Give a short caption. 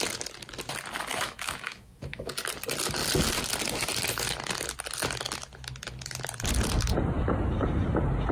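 Plastic packaging crinkling in irregular bursts as a parcel is unboxed.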